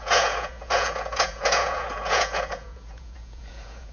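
A metal wing nut being spun by hand onto a threaded steel rod: a series of short scraping bursts with a sharp click in the middle, stopping about three seconds in.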